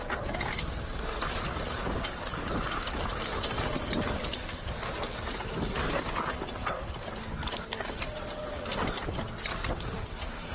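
Mountain bike rattling over a rough dirt trail on a descent, with many small knocks and clatters from the bike on the bumps and a heavy low rush of wind on the microphone.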